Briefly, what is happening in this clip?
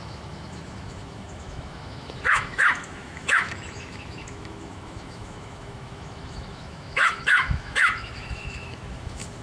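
Small black-and-tan dog play-barking at its ball: four bursts of two to four sharp barks each, spread across the stretch.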